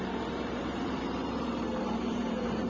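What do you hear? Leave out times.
Diesel engine of a Bull backhoe loader working in mud, running hard under load. It eases off briefly several times and climbs back up in pitch.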